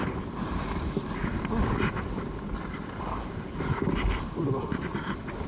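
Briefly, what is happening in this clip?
Skis scraping and hissing over groomed snow on a downhill run, with wind on the microphone and irregular sharp knocks.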